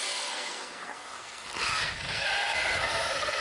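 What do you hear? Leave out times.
Radio-controlled 6x6 mud truck's motor and gears whining as it drives in.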